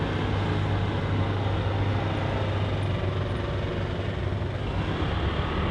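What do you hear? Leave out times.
Steady city traffic rumble: a continuous low hum of road vehicles with no single event standing out.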